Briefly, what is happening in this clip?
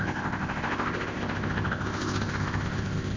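An engine running steadily in the background, with a few brief hisses over it.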